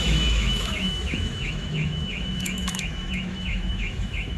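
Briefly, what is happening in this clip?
Street ambience.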